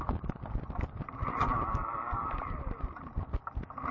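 Fat-tire electric bike riding a bumpy dirt trail: the bike rattles with sharp clicks and knocks over the bumps, and wind buffets the microphone. A steady whine from the e-bike's motor comes in about one and a half seconds in, drops away, and returns near the end.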